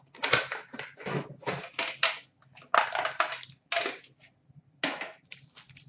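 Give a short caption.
Sealed Upper Deck Premier hockey card box being torn open and handled: irregular crinkling and tearing of its plastic wrap and cardboard.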